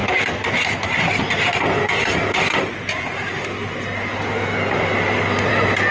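Two metal spatula scrapers chopping rolled ice cream mix on a stainless steel cold plate: a rapid run of sharp metal-on-metal taps for about three seconds. Then quieter scraping as the mix is worked and spread across the plate.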